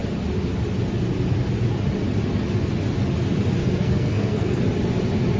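Steady low rumble and hiss of indoor-range room noise, with rustling from the phone being handled as it is carried up to the target.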